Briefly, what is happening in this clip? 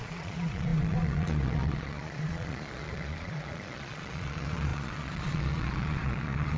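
An engine idling steadily, with a few scattered knocks and clatters.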